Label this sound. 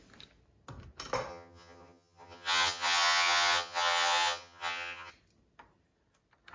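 power drill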